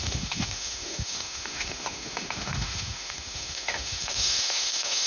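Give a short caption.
Desi ghee tadka sizzling in a pan as it is stirred, with a spoon clicking against the pan every so often.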